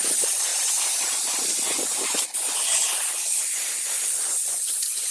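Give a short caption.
Compressed-air paint spray gun hissing steadily as it sprays paint, with a few brief breaks where the trigger is let off.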